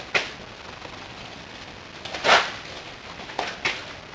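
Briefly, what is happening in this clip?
Backing moulding sand being scooped and tipped into a wooden moulding flask: a series of short, irregularly spaced scrapes and rustles.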